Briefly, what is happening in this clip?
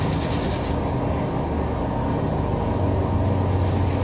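A wet, soapy cloth towel rubbed and scrunched between the hands to work the soap through it.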